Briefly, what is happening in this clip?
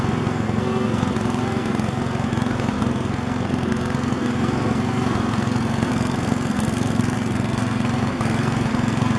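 MTD ride-on lawn tractor's engine running at a steady speed while the tractor is driven along.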